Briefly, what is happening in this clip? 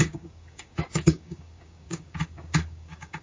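Ruger Mark IV pistol parts and a red-dot sight mount being handled and fitted together on a wooden bench: irregular small metal clicks, taps and knocks.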